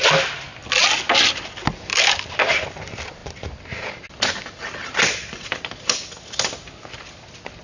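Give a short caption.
Green bamboo pole being split lengthwise with a knife.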